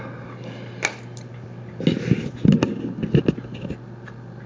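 Handling noise from model-kit parts in their plastic bags and a magazine being picked up: a sharp click about a second in, then a short run of rustles and knocks in the middle.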